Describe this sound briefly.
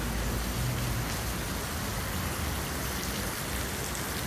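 Steady rushing noise of water.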